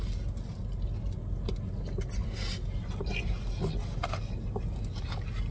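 A person chewing a mouthful of sandwich, with scattered soft clicks and small rustles from handling the food and its container, over a steady low hum inside a car.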